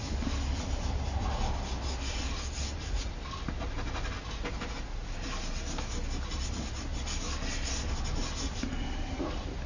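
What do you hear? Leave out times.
Fingertip rubbing soft pastel into textured pastel paper, a run of soft scratchy strokes that come in clusters, blending and softening the colour.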